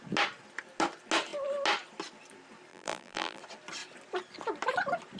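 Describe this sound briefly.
Meat cleaver chopping fried chicken on a cutting board.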